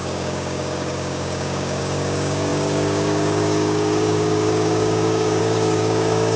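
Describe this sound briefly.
Honda CBX1000's air-cooled inline six through a modified Marving aftermarket exhaust, running loud under way on a climbing road.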